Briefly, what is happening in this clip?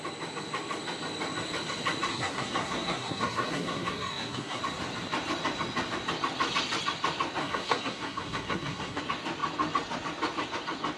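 A passing train's wheels clicking rapidly and steadily over rail joints.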